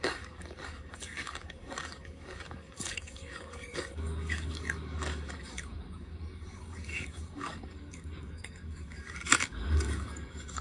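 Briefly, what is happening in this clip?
Charcoal being chewed and crunched in the mouth.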